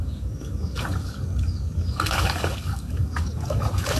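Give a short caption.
Water sloshing and trickling at the lake shore in two short spells, over a steady low rumble.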